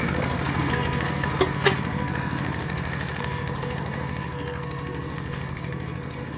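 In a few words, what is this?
walking tractor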